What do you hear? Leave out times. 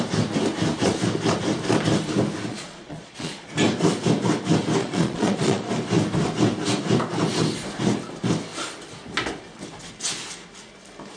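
Several basenjis play-wrestling, with continuous rasping play growls and scuffling.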